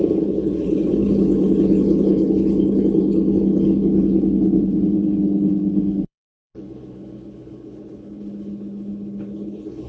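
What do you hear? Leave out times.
A 6.2 L LS3 V8 with a hot cam in a Humvee, heard from inside the cab.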